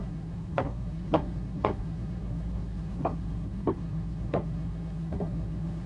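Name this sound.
ticking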